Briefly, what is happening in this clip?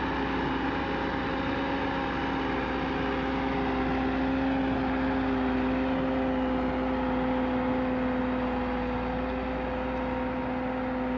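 Massey Ferguson tractor's diesel engine running under load as it pulls a trailer on a steep dirt track, holding a steady pitch.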